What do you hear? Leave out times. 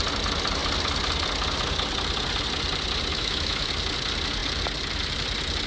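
Several tractor diesel engines running hard together, pulling a heavily loaded trolley stuck in mud.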